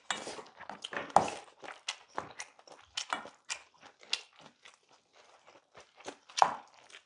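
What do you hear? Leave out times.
Close-miked eating: people chewing and crunching mouthfuls of brown-rice bibimbap, with many short clicks and scrapes of spoons and chopsticks in stainless steel bowls.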